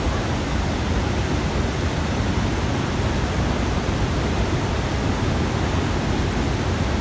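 Steady roar of water at Niagara's Horseshoe Falls: an even, unbroken rush with a deep rumble underneath.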